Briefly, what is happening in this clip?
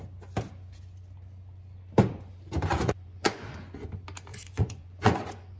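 Ratchet and socket extension working the tight cover bolts out of a stock LS truck oil pump: scattered ratchet clicks and metal knocks against a steel bench, over a steady low hum.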